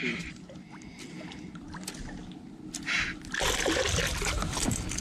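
A hooked fish thrashing and splashing at the water surface, starting about three and a half seconds in and going on in a run of sharp splashes.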